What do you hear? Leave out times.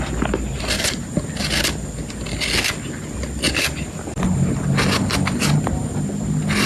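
Knife cutting through crisp green starfruit, slicing it by hand.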